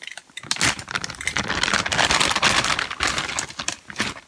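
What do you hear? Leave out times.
Clear plastic packaging bag crinkling and crackling as it is handled and pulled open.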